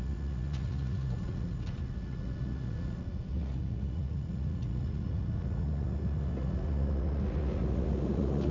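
Cockpit noise of a NOAA P-3 Orion's four Allison T56 turboprop engines as the aircraft rolls along the runway: a steady low drone with a few steady hums, growing louder over the last few seconds.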